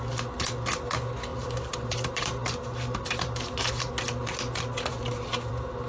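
Light, irregular clicks and taps, several a second, over a faint steady hum.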